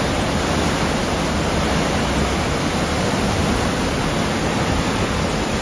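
Okere Falls, white water pouring over the falls in a steady, even rush with no breaks.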